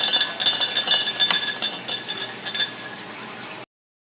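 The magnetic stir bar in a glass beaker of water on a Stir-Plate 3000 clinking and rattling irregularly against the glass. It is losing its coupling with the magnet at a low speed setting, the stability problem of this stirrer at slow speeds. The sound cuts off suddenly near the end.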